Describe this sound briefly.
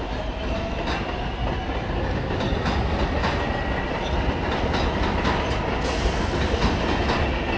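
R143 subway train accelerating away from the station.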